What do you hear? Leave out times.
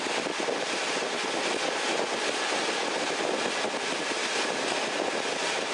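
Motorboat running at speed across open water.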